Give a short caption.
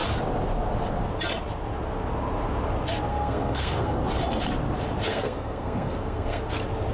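Heavy diesel rotator tow truck running steadily with a constant whine, under many sharp metal clanks and scrapes throughout.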